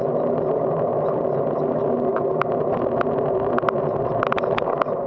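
Bicycle riding on a paved road, heard from a handlebar-mounted camera: a steady rushing drone of wind and tyre noise, with a scatter of light clicks and rattles in the second half, thickest near the end.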